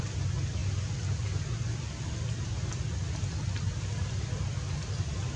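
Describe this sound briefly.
Steady outdoor noise: an even hiss with a low rumble underneath and a few faint ticks.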